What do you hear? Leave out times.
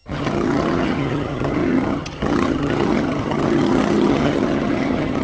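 Four-stroke dirt bike engine running under way, heard from a helmet-mounted camera.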